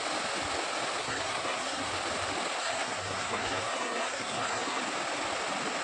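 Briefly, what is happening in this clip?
Mountain stream rapids rushing over rocks into a pool, a steady, even rush of white water.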